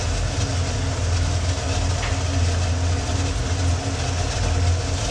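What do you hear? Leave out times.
Tomato masala sizzling in a large pot as ground spices are stirred in with a spoon, with a few sharp clicks, over a steady low hum.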